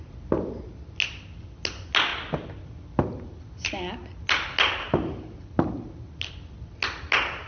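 Body percussion played slowly in a repeating snap, clap, clap, stomp, stomp pattern: sharp finger snaps and hand claps alternating with duller sneaker stomps on a carpeted floor, a strike every half second or so.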